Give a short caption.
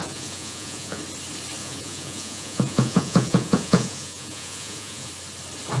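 Breaded cube steak frying in a pan of hot oil: a steady sizzle.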